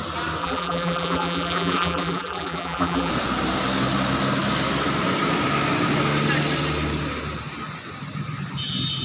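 Steady rain hissing on a wet road as a truck drives past, its engine running low and its tyres swishing through the water, loudest in the middle and fading after about eight seconds.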